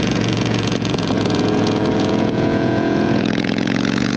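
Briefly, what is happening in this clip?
Motorcycle engines at highway speed from the seat of a sport bike, with steady wind rush.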